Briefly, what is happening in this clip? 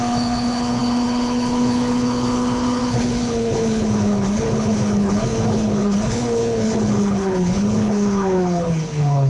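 Renault Clio Cup race car's four-cylinder engine, heard from inside the cockpit. It holds high revs.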